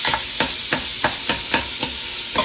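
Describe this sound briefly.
Ground Italian sausage sizzling as it browns in a stainless steel pot.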